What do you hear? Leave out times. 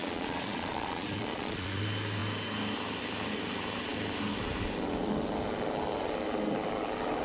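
Pressure washer running, spraying alloy wheels and tyres to rinse off wheel cleaner: a steady hiss of the water jet over the low hum of the pump motor. The hum swells and drops several times.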